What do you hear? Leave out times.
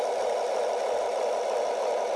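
Simulated diesel excavator engine idling, played by the Amewi 22501 RC excavator's onboard sound module through its small speaker: a steady, thin engine sound without bass that switches on suddenly.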